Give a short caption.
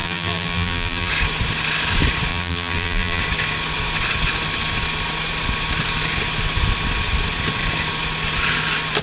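Cordless drill fitted with a small sanding pad, running at a steady speed with an even whine.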